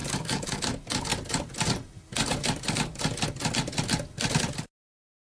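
Typewriter keys clacking in a quick run of strokes, with a short break about halfway through, stopping abruptly about four and a half seconds in.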